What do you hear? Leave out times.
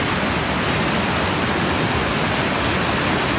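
Mississippi River running water, a steady, unbroken rushing.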